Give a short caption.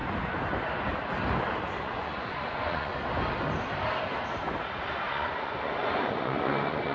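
Airliner flying overhead.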